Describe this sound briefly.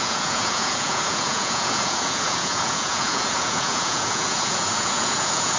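Dense chorus of summer cicadas: a steady, high-pitched buzzing hiss that never lets up.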